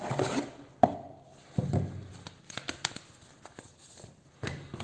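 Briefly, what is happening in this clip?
Cardboard packaging and paper being handled by gloved hands: irregular rustling and scraping of box flaps and paper.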